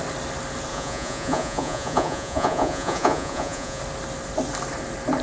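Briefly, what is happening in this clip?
Wooden spatula stirring and scraping a thick spice paste around a non-stick frying pan, in irregular runs of short strokes, over a faint steady sizzle of the masala frying in oil with its ground spices just added.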